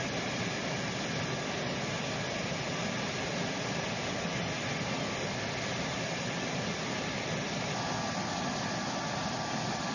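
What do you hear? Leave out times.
F-16 fighter jet's turbofan engine idling steadily with a high whine and rushing hiss, running during hot-pit refuelling.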